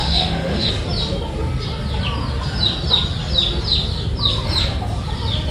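Background bird calls: a steady run of short, high chirps that fall in pitch, about two or three a second, over a low rumble.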